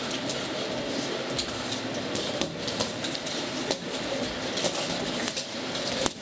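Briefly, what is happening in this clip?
Boxing gym sparring sounds: irregular sharp hits and scuffs, from gloves and footwork, scattered over a steady room noise.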